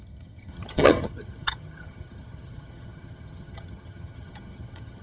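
Steady low rumble of a car heard from inside the cabin, with a loud thump about a second in and a sharp click shortly after.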